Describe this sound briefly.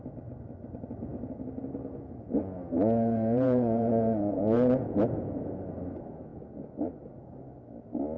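KTM 250 EXC two-stroke enduro motorcycle engine at a steady idle.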